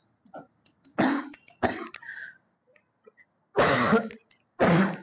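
A man coughing and clearing his throat in four short, loud bouts, two in quick succession about a second in and two more around three and a half and four and a half seconds in.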